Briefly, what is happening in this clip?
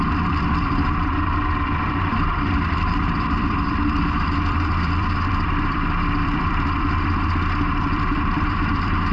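Harley-Davidson Sportster 883's air-cooled V-twin engine running as the bike pulls away and rides along.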